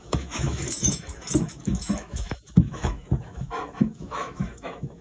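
Dog making short, irregular breathy play noises and panting while it rolls on its back mouthing a person's bare feet.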